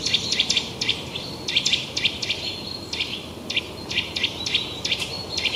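Small songbirds calling faintly: a quick run of short, high chirps, several a second, with now and then a thin, high whistle held for a moment.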